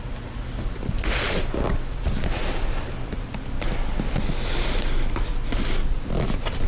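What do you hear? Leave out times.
Cardboard camera box and its packaging being handled: two spells of rustling and sliding, with scattered sharp clicks and taps between them.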